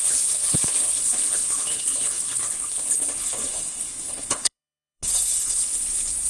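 Chopped onions and mustard seeds sizzling in hot oil in a stainless steel pot, stirred with a steel ladle that clicks against the pot now and then. The sound cuts out for about half a second a little past the middle, then the sizzle resumes.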